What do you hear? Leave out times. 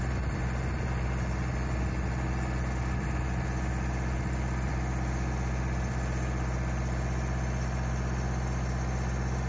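Rayco RG50 Super stump grinder's engine running at a low speed.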